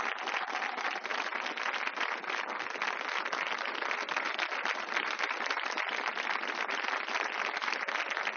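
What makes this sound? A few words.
audience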